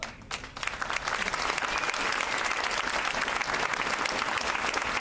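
Audience applauding: a few scattered claps about a third of half a second in, filling out within a second into steady, full applause.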